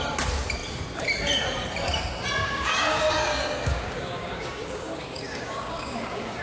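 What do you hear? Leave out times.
Badminton rally in an echoing sports hall: sharp racket strikes on the shuttlecock and thudding footsteps on the wooden court, with players' voices in the hall.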